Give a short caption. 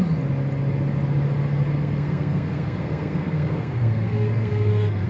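A Honda Civic's 1800 cc engine pulling hard under acceleration at highway speed, heard from inside the cabin.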